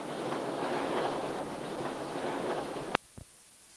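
Steady outdoor rush of wind noise from a clip filmed aboard a boat. It cuts off abruptly with a click about three seconds in, followed by a second short click, then near silence.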